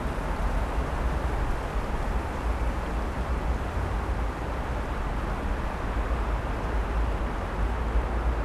Innsbruck, Waltherpark am Inn Österreich - Frühling am Inn
waltherpark, vogelweide, fm vogel, bird lab mapping waltherpark realities experiment III, soundscapes, wiese, parkfeelin, tyrol, austria, walther, park, vogel, weide, fluss, vogel, wasser, inn, wind in blättern, flussgeräuschanpruggen, st.
Innsbruck, Austria, 12 March